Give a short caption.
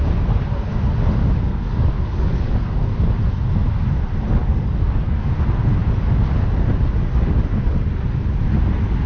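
Steady wind rush on the camera microphone and low traffic rumble while riding a bicycle in car traffic across a steel bridge.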